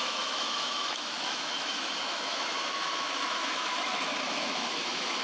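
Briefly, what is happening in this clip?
Noise of motor vehicles passing, swelling and fading.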